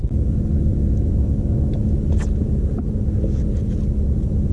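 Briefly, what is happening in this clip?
Bow-mounted electric trolling motor running with a steady low rumble.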